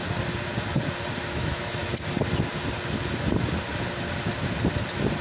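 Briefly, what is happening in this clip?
Lovebirds chirping.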